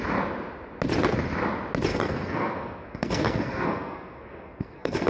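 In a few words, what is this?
fireworks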